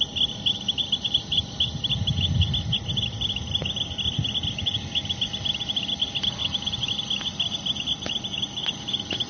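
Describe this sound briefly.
Crickets trilling steadily, a fast pulsing chirr in two high pitches.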